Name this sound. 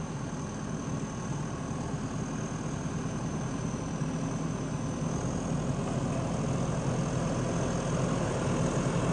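backhoe engine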